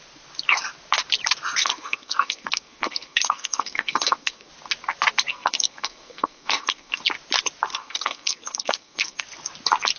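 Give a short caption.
Close-up biting and chewing of Apollo straw candy: teeth crunching along the thin plastic straws and the sugary filling inside, in a dense run of small crisp crackles and clicks.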